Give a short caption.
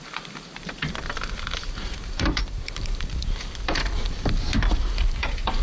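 A heavy old iron-plated door being worked and pushed open: a run of sharp metallic clicks and knocks from its latch and plates.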